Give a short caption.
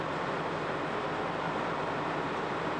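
Steady cabin noise inside a KiHa 200 diesel railcar as it draws to a stop and stands with its engine running.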